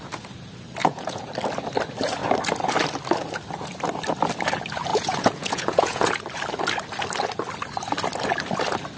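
Plastic toy truck being swished and rubbed by hand in a tub of muddy water: irregular splashing and sloshing, starting about half a second in.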